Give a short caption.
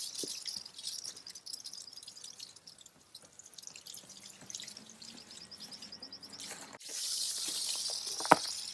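Shower-head watering wand on a garden hose spraying water onto succulent plants.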